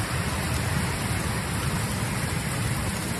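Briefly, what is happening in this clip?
Heavy tropical rain pouring steadily onto a pool and the terrace around it.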